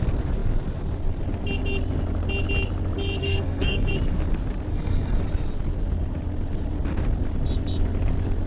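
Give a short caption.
Motorcycle running at road speed with a steady low rush of engine and wind.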